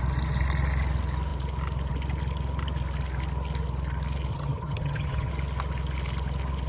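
Water splashing and gurgling along the hull of a slow-moving aluminium fishing boat, over a steady low hum and a faint steady tone.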